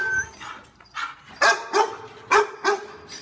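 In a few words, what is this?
dog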